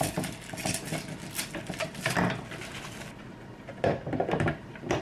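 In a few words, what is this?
kitchenware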